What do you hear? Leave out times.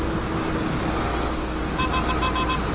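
Motorcycle engine running at a steady cruising speed, its note holding level, under heavy low wind rumble on the microphone.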